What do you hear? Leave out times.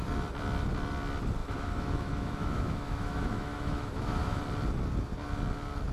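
Yamaha WR155R's single-cylinder four-stroke engine running steadily at highway speed, with heavy wind rush.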